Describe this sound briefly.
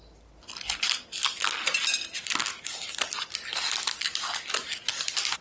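Pleated paper muffin cup crinkling and tearing as it is peeled off a baked chocolate muffin: a dense crackle of rustles and small snaps.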